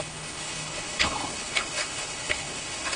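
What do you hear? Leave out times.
Sparse light metallic clicks and clinks of steel gears and a gearbox shaft being slid and seated by hand in a Gilera Sport 150's aluminium crankcase.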